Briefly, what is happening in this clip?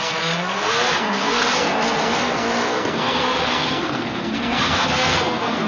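Two Nissan S13 drift cars drifting in tandem: engines revving up and down again and again, with tyres squealing and skidding.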